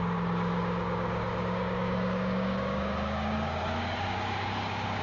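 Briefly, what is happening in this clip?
A 1994 Dodge pickup's engine revved hard and held high while spinning donuts in snow, its pitch dipping and climbing again a few times over the hiss of spinning tyres.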